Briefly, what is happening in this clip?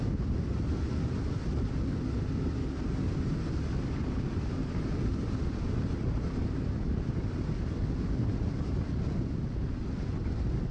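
Steady heavy wind rush buffeting the microphone of a mountain bike's camera on a descent at 30 to 40 mph, mixed with the bike's tyres rolling over loose gravel.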